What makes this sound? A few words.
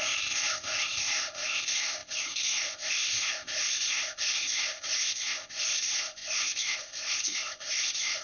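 whetstone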